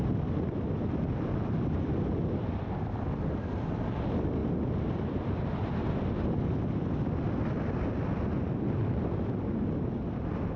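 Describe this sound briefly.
Steady rush of airflow buffeting the microphone of a paraglider pilot's camera in flight.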